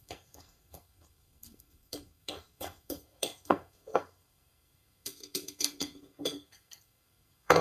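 Small spoon stirring and scraping a stiff wax paste in a small bowl, with repeated light clinks and taps against the bowl. About seven and a half seconds in comes one louder clink with a short ring.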